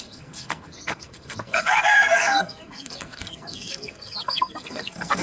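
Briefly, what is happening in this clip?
Bantam chickens clucking.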